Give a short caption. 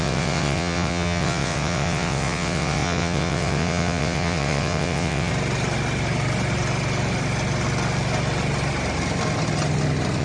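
Honda engine running steadily while it drives a sugarcane juice machine's crushing rollers, a continuous low hum.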